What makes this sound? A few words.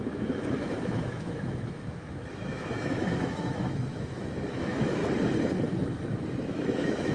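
train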